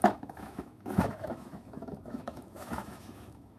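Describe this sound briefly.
Plastic toy packaging crinkling and crackling as it is handled and pulled apart, with several sharp clicks.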